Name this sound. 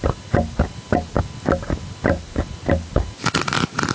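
ASMR triggers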